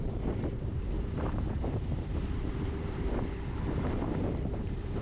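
Strong wind buffeting the microphone: a loud, steady low rumble with gusty surges. A faint steady hum runs underneath for most of it.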